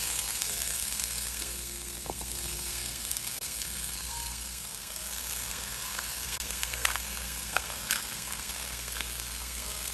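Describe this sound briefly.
Chopped vegetables frying in oil in a nonstick pan, a steady sizzle.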